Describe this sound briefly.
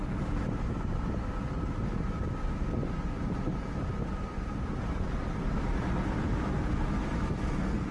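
A car driving, heard from inside the cabin: a steady low rumble of engine and road noise.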